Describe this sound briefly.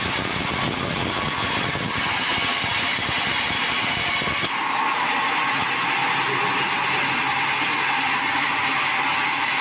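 Band sawmill blade ripping a long beam of red meranti hardwood lengthwise: a steady, dense rasping whine of the blade in the wood over the running machine.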